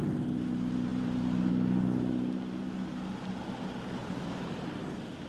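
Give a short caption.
A procession of air-cooled Volkswagen Beetles and Transporter buses driving past one after another. Their flat-four engines swell and fade as each car passes.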